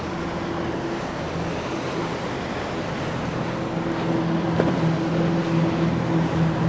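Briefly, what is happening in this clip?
Twin Ilmor 5.3-litre V8 sterndrive engines of a Formula 290 Bowrider running under power, with a steady drone whose pitch shifts as the boat turns and speeds.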